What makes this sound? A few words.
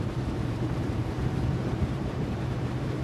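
boat engine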